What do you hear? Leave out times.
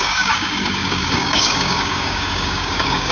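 Kubota MU5502 tractor's four-cylinder diesel engine running under load as it pulls a two-bottom plough through hard, dry soil.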